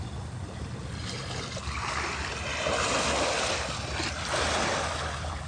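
Sea waves washing onto the shore, a steady rush of surf that swells louder twice, about two seconds in and again near the end.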